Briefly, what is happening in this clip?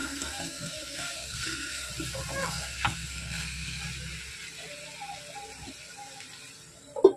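Brinjal, drumstick and onion mixture frying and sizzling in oil in a stainless-steel pan, with a steel spoon stirring and scraping against the pan in frequent clinks.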